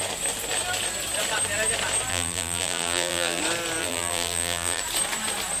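Outdoor background noise with indistinct voices of people talking some way off, strongest a little past halfway. A low rumble fades out about halfway, and a thin, steady high-pitched whine runs underneath.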